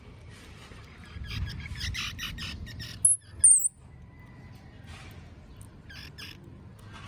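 Animal calls: quick series of high-pitched chirps in several bursts, with two loud, shrill squeaks about halfway through.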